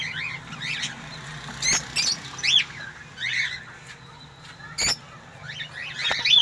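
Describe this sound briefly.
A colony of budgerigars chattering: many short, sharp chirps and squawks from several birds, coming in quick irregular bursts.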